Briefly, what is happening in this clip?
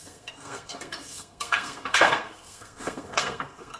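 Irregular metallic clinks and clatter as steel tools and axle parts are handled: snap-ring pliers and collars knocking against a Toyota rear axle hub and the steel press plates.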